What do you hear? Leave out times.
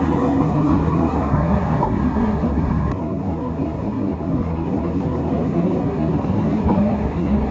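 Diesel engine of a Kubota compact track loader running hard while the machine pushes and grades dirt with its bucket.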